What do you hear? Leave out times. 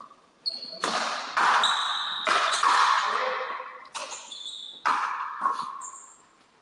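Frontenis rally.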